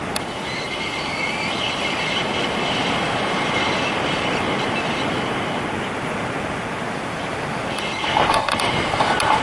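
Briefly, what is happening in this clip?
Airflow rushing over an action camera's microphone during a tandem paraglider flight, swelling and easing.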